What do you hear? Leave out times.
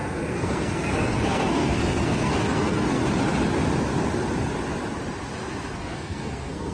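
Sea waves on a sandy beach.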